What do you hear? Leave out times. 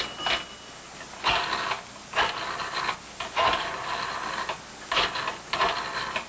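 Coin payphone with a rotary dial being worked: scattered knocks and clicks as the handset and phone are handled.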